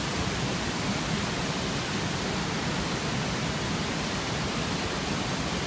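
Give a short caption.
Steady, even hiss of background noise, with no distinct events or changes.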